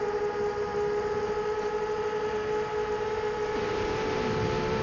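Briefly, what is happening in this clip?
Brushless motors and propellers of a 250-size FPV quadcopter whining steadily in flight, heard through its onboard camera, the pitch wavering a little with throttle, with a constant high whistle above.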